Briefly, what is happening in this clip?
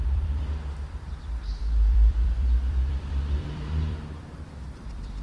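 A car driving past.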